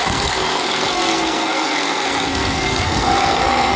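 A heavy machine's engine running steadily, with a higher whine joining about three seconds in.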